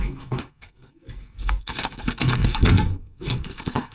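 Tarot cards being shuffled by hand: a dense run of quick papery clicks and riffles, with a short pause about a second in and one louder knock just before three seconds in.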